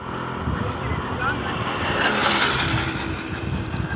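A large flock of sheep moving along a paved road: a steady shuffle of many hooves on asphalt, with wind rumble on the microphone, swelling about halfway through.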